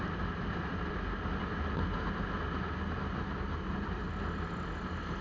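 Motorcycle engine running steadily at road speed, heard from a camera mounted on the bike, with road noise and one sharp click about two seconds in.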